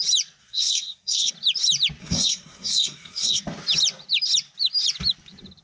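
Five-day-old chick peeping: an even run of short, high, downward-sliding peeps, about two to three a second, that stops near the end. A few faint dull thumps sound under it.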